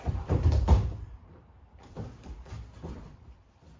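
Bodies thudding onto a foam wrestling mat as a wrestler is driven down in a takedown: a heavy thump within the first second, followed by a few lighter knocks and scuffs on the mat.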